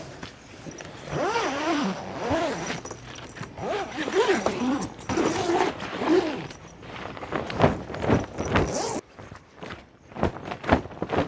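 Tent zipper being pulled along the door in several strokes, each with a rising-and-falling rasp, then a run of short clicks and scrapes in the second half.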